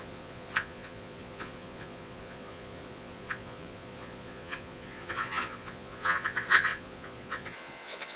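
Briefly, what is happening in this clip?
Small hard-plastic clicks of a spray bottle being handled as its nozzle head is turned.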